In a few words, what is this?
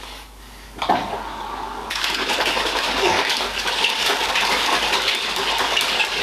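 shaker bottle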